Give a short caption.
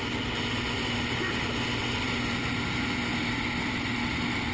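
Single-engine light aircraft's piston engine and propeller droning steadily, heard from inside the cabin in flight.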